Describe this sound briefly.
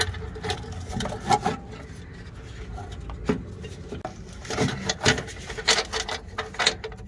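Black plastic crankcase filter (oil separator) housing being worked up into place under a diesel engine: irregular knocks, clicks and rubbing of plastic against the metal block, hoses and wiring as it is maneuvered, a fiddly fit.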